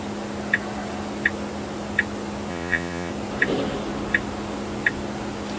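Tesla turn-signal indicator ticking evenly, about one tick every three-quarters of a second, while signalling a left turn, over a low steady cabin hum.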